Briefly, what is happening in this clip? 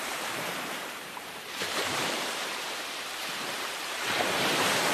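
Ocean surf.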